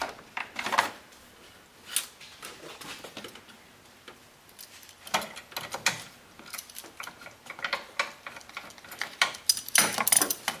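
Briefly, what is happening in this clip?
Ratchet socket wrench clicking in short, irregular runs as the 10mm battery hold-down screws are loosened.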